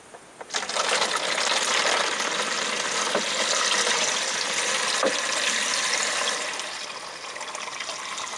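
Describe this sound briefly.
Water poured from a plastic bottle splashing and trickling into a bell siphon made of cut plastic water bottles, in two long stretches.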